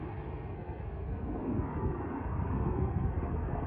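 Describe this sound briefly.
Twin GE F414 turbofan engines of an EA-18G Growler on landing approach.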